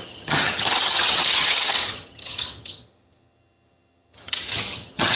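Rummaging through a box of drone parts and packaging: plastic crinkling and rustling with small clicks and clatters, in irregular bursts. The sound cuts out completely for about a second near the middle.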